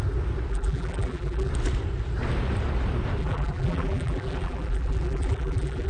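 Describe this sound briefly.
Steady wind noise buffeting the microphone of a camera on a moving bicycle: a low rumble with a faint hiss above it.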